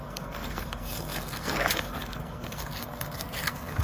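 Metal tool scraping and chipping water-softened plaster investment out of a steel casting flask after an aluminium pour, with scattered clicks, a louder scrape about two seconds in and a knock near the end.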